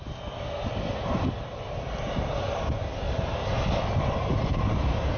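Aircraft engines rumbling low and unevenly, growing steadily louder as the aircraft approaches.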